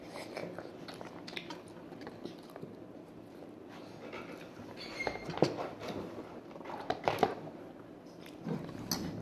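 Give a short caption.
Children eating instant cup noodles: quiet chewing.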